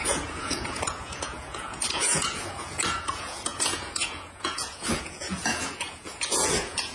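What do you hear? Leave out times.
Two people chewing and slurping at a meal, with irregular clicks of chopsticks on a plate and a spoon against a glass.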